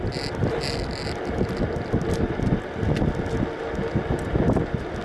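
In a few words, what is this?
kick scooter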